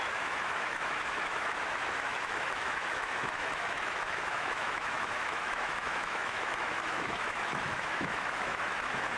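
A large crowd applauding steadily: dense, even clapping that neither swells nor dies away.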